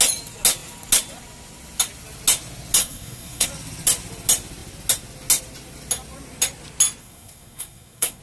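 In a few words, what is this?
hand tool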